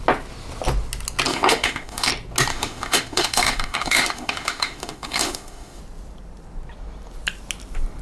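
Makeup brushes and other small hard objects clattering and clicking as they are rummaged through and set down. The clatter is busy for about six seconds, then gives way to a few scattered clicks.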